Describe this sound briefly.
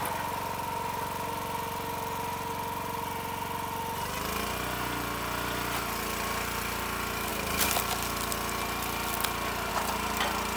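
Timberwolf TW-5 log splitter running.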